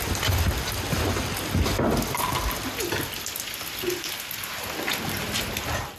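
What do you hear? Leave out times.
Steady light rain with scattered drops dripping from a corrugated porch roof.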